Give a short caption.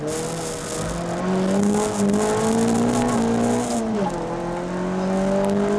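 Peugeot 306 Rallye's four-cylinder engine accelerating hard, heard from inside the cabin.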